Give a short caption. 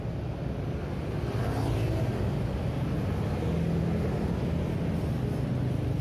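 Steady road traffic: a stream of motor scooters and cars passing close by, each engine note swelling and fading as it goes past.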